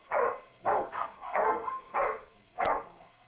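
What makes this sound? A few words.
dog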